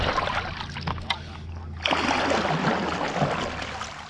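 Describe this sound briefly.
Stand-up paddleboard paddle dipping and pulling through lake water, splashing and trickling with each stroke, with sharp little splashes and knocks close to the board.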